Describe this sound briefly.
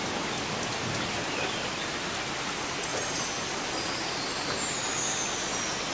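Ocean surf washing on the beach: a steady, even rush of noise.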